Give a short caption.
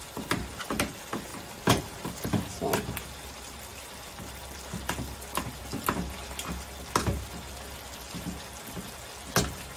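Canned hot chili beans being mashed in a bowl with a utensil: irregular soft squishes and taps of the utensil against the bowl.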